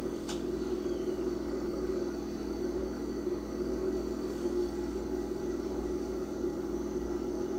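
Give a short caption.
Steady low hum of room noise.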